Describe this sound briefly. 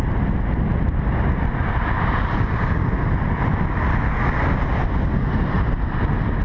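Wind rushing over the microphone of a bicycle-mounted camera while riding downhill, a steady loud rumble.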